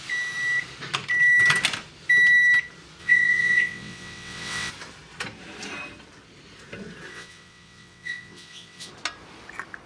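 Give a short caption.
DeLonghi microwave oven being set and started: its keypad gives a series of short, same-pitched beeps over the low hum of the oven running.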